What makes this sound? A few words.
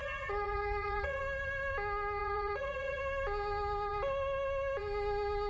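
siren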